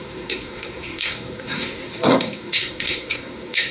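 Small steel pistol parts clicking and clinking against a Sig Sauer P226 frame as the decocking lever is fitted back on: about eight short sharp clicks, with a duller knock a little past halfway.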